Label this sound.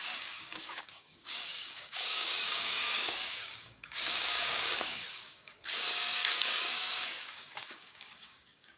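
cordless screwdriver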